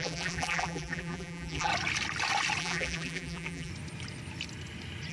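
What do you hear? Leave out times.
Hands splashing and sloshing in shallow muddy water while groping for fish, in short irregular bursts.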